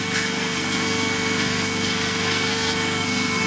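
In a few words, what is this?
machine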